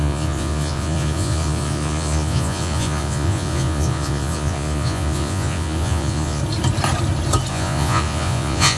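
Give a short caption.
Thin cassava slices deep-frying in hot oil, a steady sizzling and bubbling with a low rumble underneath.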